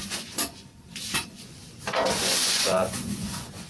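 A large cardboard shipping box being handled and turned on a cloth-covered table: a couple of light knocks, then about halfway through roughly a second of loud scraping and rustling as the box slides round.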